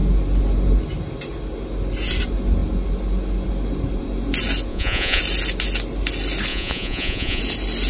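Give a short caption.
Stick welding with a 7018 rod on a small 110-volt inverter welder. A few brief crackles come as the rod is struck.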